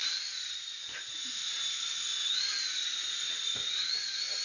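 Small hand-launched toy drone flying, its propeller motor whining steadily at a high pitch that wavers up and down a few times.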